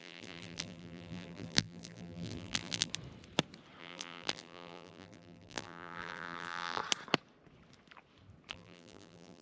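Wood campfire crackling, with sharp, irregular pops from the burning split wood.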